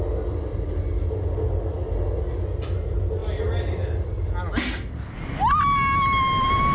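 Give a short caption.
Steady low rumble of the ride's machinery.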